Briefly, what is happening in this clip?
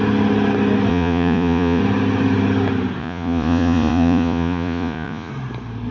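Caterpillar D6R XL bulldozer's diesel engine running under load while it pushes soil.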